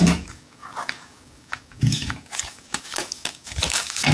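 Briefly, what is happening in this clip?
Crunchy floam slime being cut, squeezed and stretched by hand.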